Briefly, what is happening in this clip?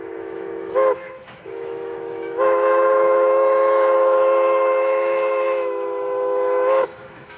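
Steam whistle of Nevada Northern No. 81, a 1917 Baldwin 2-8-0 locomotive, sounding a chord of several tones in two long blasts, one short and one more long: the standard grade-crossing signal.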